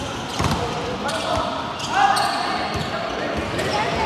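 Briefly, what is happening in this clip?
A volleyball being struck and bouncing on a hard sports-hall floor, with sharp knocks throughout and players' shouted calls echoing around the large hall.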